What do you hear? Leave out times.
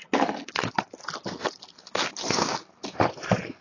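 Hands handling and opening a cardboard Bowman baseball card box: irregular bursts of crackling, crunching and scraping of cardboard and wrapper, with short pauses between them.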